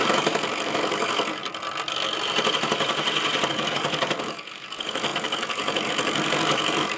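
Wood lathe with a hand-held turning tool cutting into a spinning wooden blank: a continuous, rapid chattering rasp with a steady high whine. The cut eases off briefly about one and a half seconds in and again about four and a half seconds in.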